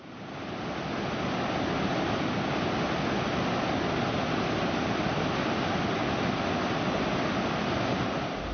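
Rushing water, a steady, even rush of falling water that fades in over the first second. Shortly before the end a deep low rumble swells in underneath.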